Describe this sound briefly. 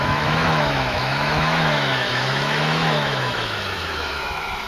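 FunCopter V2 electric RC helicopter flying: whine of its motor and spinning rotors, the pitch rising and falling with throttle.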